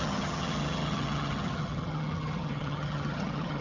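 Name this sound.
motorcycle engine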